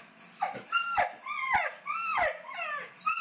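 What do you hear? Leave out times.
English bull terrier whining and yelping at dogs on the television.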